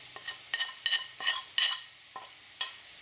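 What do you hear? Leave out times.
A steel spoon scraping and tapping on a ceramic plate and the pot's rim as spice powders are pushed into the pot: a run of light, irregular clicks. Onions frying in oil sizzle faintly underneath.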